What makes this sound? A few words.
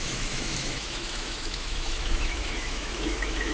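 griddle sizzle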